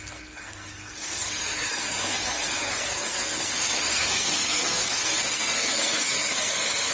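Marinated chicken strips sizzling as they are laid into a hot frying pan. The hiss starts about one and a half seconds in and builds as more pieces go in, then holds steady and loud.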